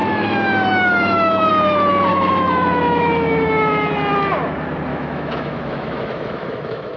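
A siren winding down, its pitch falling steadily over a low steady hum, then breaking off abruptly a little past halfway; the remaining hum fades out near the end.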